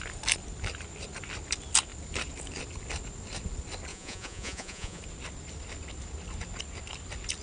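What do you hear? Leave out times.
Close-up chewing and biting of sausage: a steady run of wet mouth smacks and clicks, with a low steady rumble underneath.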